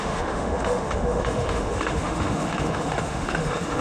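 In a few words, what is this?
fishing reel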